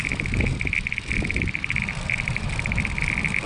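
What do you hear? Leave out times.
Bicycle riding on a gravel-surfaced path: wind buffeting the camera microphone and tyres rolling, heard as a fluttering rumble, with a steady, rapidly pulsing high-pitched whir throughout.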